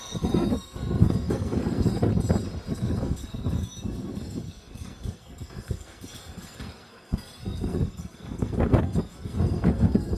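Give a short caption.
Gusts of wind buffeting the microphone in an uneven low rumble.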